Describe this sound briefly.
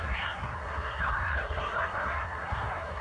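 A flock of geese honking: many short calls overlapping without a break, over a low steady rumble.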